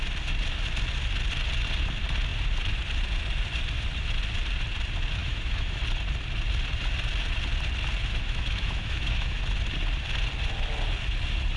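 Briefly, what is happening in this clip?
Yamaha SR400 single-cylinder motorcycle being ridden: steady engine and road noise under wind buffeting the microphone.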